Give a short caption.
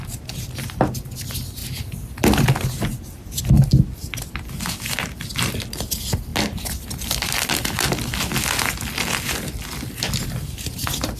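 Hands crushing and crumbling blocks of gym chalk and starch paste: irregular dry crunches and crackles with powdery crumbling between them.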